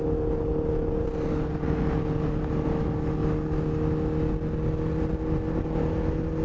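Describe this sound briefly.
Honda Hornet 600's inline-four engine running steadily at highway cruising speed, with wind rushing over the microphone.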